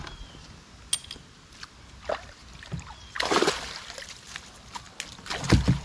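A smallmouth bass being landed from a kayak: scattered clicks and knocks of tackle, a burst of water splashing about halfway through, then two heavy thumps against the kayak near the end as the net comes aboard.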